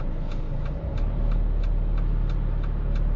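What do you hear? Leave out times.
Interior noise of a car being driven.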